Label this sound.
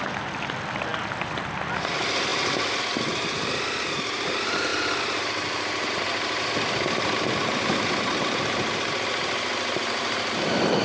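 motorcycle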